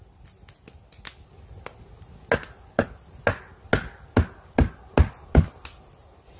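Eight sharp knocks about two a second, each with a brief ringing after it. Fainter scattered ticks come before them, and there is one more knock near the end.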